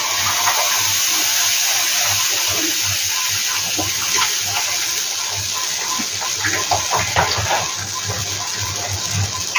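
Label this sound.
frying batter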